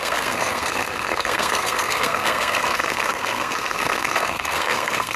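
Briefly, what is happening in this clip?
Plastic wheels of a hand-pushed toy airplane rolling over rough concrete: a steady rolling noise full of fine rapid ticks.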